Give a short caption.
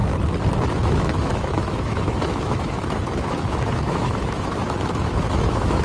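Heavy rain and wind beating steadily on a camping tent in a thunderstorm, heard from inside the tent.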